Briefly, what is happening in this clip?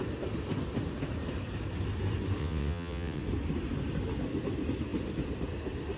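CSX freight train's cars rolling past continuously, steel wheels clattering over the rail joints.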